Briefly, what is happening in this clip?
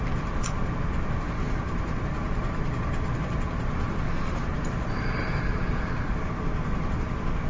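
Tarot cards being laid on a cloth-covered table.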